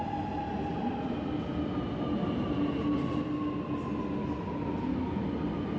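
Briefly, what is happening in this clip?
Electric metro train pulling into a station platform and slowing, with a whine that falls steadily in pitch as it brakes, over a steady rumble of wheels and running gear.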